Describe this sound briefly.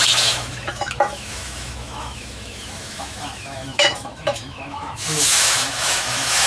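Red-hot steel knife blade, forged from an old chainsaw, quenched in a trough of water.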